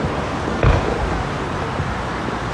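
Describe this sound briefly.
Aerial fireworks going off.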